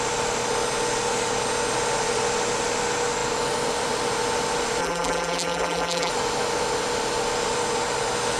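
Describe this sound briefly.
Hot air rework station blowing steadily, a fan whir with a steady two-tone hum, as it heats a chip's solder joints on a flash drive circuit board.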